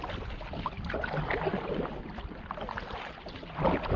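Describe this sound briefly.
Double-bladed kayak paddle strokes dipping and splashing in river water.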